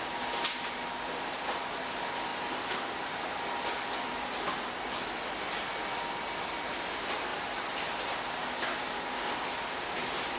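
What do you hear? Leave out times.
Loud steady machinery din on a fishing trawler's processing deck, a constant noisy hum with faint steady tones in it, broken by scattered clicks and knocks.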